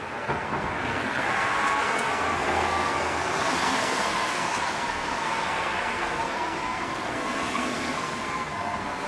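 Fire truck siren wailing as the E-One Cyclone tower ladder approaches, its pitch slowly rising and falling over several seconds, over passing traffic.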